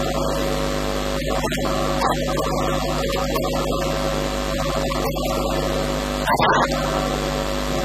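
Steady electrical mains hum with background hiss on an old recording, broken by a brief noise about six and a half seconds in and two more near the end.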